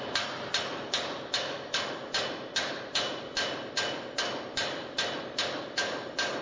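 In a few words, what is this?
hammer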